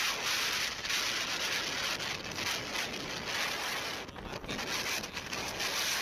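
Wind rushing over the microphone of a phone carried on a moving motorcycle: a steady noise with a few brief dips that drowns out the bike itself.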